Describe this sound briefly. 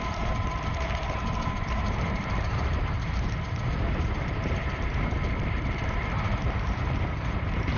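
Wind rushing over an action camera's microphone on a road bicycle at speed, with rumble from the tyres on the asphalt and a steady faint whine running through it.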